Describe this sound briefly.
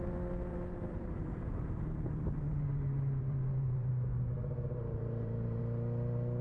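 Sport-touring motorcycle engine running at speed, heard from the bike with wind rush underneath.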